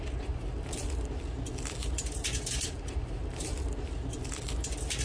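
An oven-toasted slice of Ezekiel sprouted-grain bread crunching and crackling as fingers squeeze and bend it, in a string of irregular crisp crackles.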